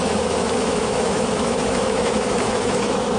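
A mass of honey bees buzzing steadily around an open hive, stirred up and active after being shaken out of a bucket.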